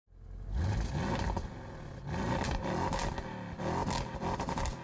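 Audi RS6's 4.0-litre twin-turbo V8 revved through the exhausts. It comes in suddenly after about a second of silence, then rises and falls in about four rev blips, with sharp cracks and pops between them.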